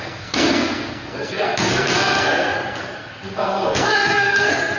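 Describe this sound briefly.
Punches landing on leather focus mitts.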